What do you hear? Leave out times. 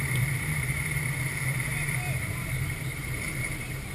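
Open-air ambience at a soccer game: a steady low rumble with faint, distant voices of players on the field.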